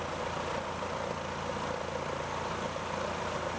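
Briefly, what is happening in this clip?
A loud, steady engine-like drone with a deep, constant hum underneath, unchanging in level throughout.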